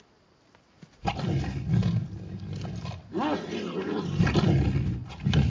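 A large animal's deep, loud vocal calls in long bouts, starting suddenly about a second in, one bout near the middle rising and then falling in pitch.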